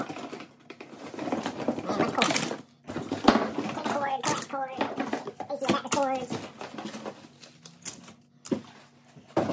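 Hard plastic and household items knocking and clattering as they are handled and dropped into a plastic storage tote, with some indistinct voice sounds in between.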